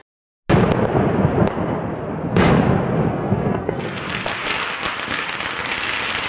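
Fireworks going off: a sudden start about half a second in with a few sharp firecracker bangs, the loudest about two and a half seconds in, then a steady dense hissing crackle of sparks.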